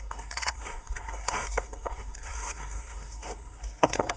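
Brass .30-06 cartridges clicking and scraping against metal as they are thumbed one at a time into the internal magazine of a Remington 700 bolt-action rifle through its open action, with a quick run of sharper clicks near the end.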